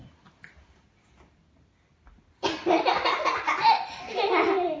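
Children laughing, a loud burst of quick, pulsing laughter that starts about halfway through and lasts nearly three seconds, after a quiet start with a few faint knocks.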